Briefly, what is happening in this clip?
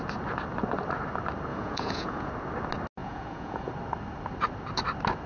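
Scattered light clicks and knocks of split wood and twigs.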